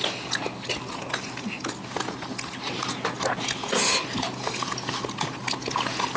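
Close-miked mouth sounds of people eating ice cream bars: lips and tongue sucking and smacking on the frozen bars, making irregular short wet clicks. The sharpest smacks come about a third of half a second in and about four seconds in.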